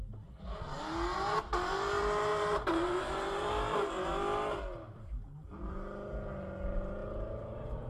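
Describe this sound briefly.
Camaro SS's 6.2-litre LT1 V8 under hard acceleration, heard from inside the cabin.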